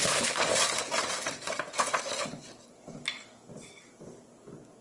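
Paper rustling and crackling as a folded paper viewfinder card is handled and positioned, dying down about two and a half seconds in to a few faint soft rustles.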